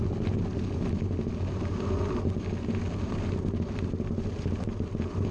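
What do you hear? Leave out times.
Wind buffeting the microphone of a moving mountain bike, over a steady low rumble of knobby tyres rolling on a gravel road.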